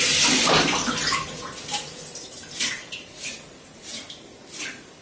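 Kitchen tap running over a bunch of cilantro in the sink, turned off with a loud knock under a second in. Then scattered rustling and dripping as the wet cilantro is shaken out over the sink.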